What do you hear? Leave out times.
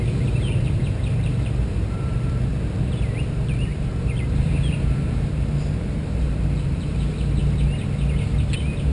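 Outdoor ambience of many small birds chirping and singing in short repeated calls, over a steady low rumble.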